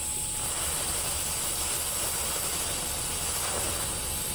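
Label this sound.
TIG welding arc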